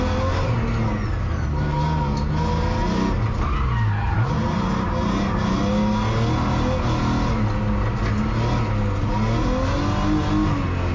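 BMW 328i race car's engine revving up and down hard through a slalom, heard from inside the cabin, with tyre squeal as the car slides around the cones.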